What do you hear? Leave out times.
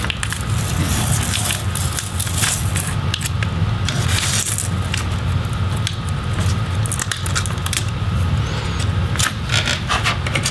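A plastic spudger scraping and clicking around the edges of a MacBook Pro's aluminium top case, with small crackles as the adhesive-backed keyboard backlight sheet is pried loose, in irregular short strokes over a steady low hum.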